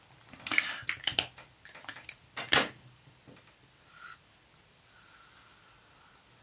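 Felt-tip marker pens being handled: a quick run of clicks and clacks as one pen is put down and another picked up and uncapped, then, about four and a half seconds in, a few faint strokes of the marker tip on paper.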